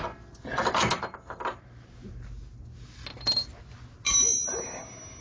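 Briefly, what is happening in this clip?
Metal tools and parts clattering during suspension work: a run of knocks and clicks.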